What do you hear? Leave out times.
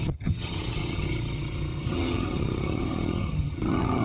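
Yamaha dirt bike engine running through a trail ride, the throttle rising and falling, with repeated sharp knocks and scraping as brush hits the handguards and the bike jolts over rough ground.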